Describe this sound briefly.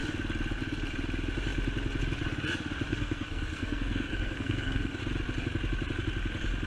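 Honda TRX450 sport quad's engine running steadily while riding a bumpy dirt trail, heard from on board, with rattling and clatter from the bumps.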